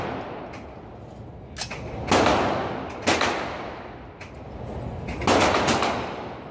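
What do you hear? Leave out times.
Single gunshots from a 7.62×39mm AR pistol, about a dozen at uneven intervals, some in quick pairs. Each shot is a sharp crack with a long echoing tail from the indoor range.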